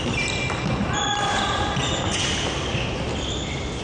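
Sports shoes squeaking and feet landing on an indoor court floor during badminton footwork drills: several short, high squeaks with light footfalls between them.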